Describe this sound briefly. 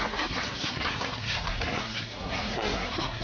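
Footsteps splashing and sloshing through shallow, muddy water as a person wades, a string of short splashes one after another.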